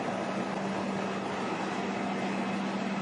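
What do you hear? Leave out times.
Utility bucket truck's engine running steadily close by, a constant hum with a steady low tone under a broad rushing noise.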